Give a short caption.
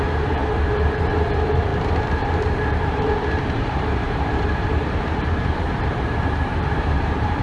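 BART A2 rapid-transit car running at speed on elevated track, heard from inside its cab. A steady low rumble with a constant high whine over it.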